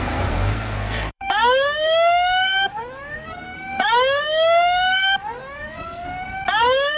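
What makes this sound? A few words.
siren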